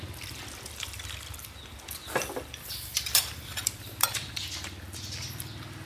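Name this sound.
ladle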